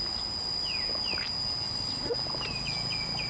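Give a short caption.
A man drinking water from a plastic bottle: soft swallows and small crackles and clicks of the bottle.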